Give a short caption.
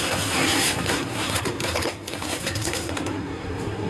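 Cardboard packaging being handled and opened: rustling, tapping and scraping of the box and its flaps, with a few sharper knocks.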